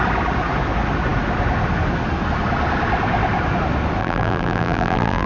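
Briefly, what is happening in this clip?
UK police vehicle sirens in traffic, changing pattern: a rapid warble.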